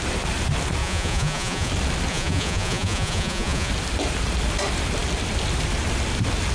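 Water boiling in a folded paper takeout carton over a small Fancy Feast alcohol stove: a steady bubbling hiss, with two sharp pops about three and a half and four and a half seconds in.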